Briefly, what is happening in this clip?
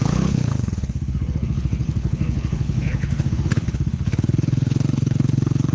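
Honda Rubicon ATV's single-cylinder engine running under load while riding through mud ruts.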